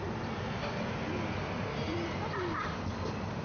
Rue de Cortenbach, Bruxelles, Belgique - Children and bees
Enfants et abeilles.